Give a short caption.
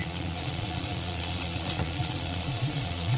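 Browned chicken thigh pieces sizzling steadily in hot oil in a frying pan while a paper towel held in metal tongs blots up the excess fat, with a few faint scrapes of the tongs. A steady low hum runs underneath.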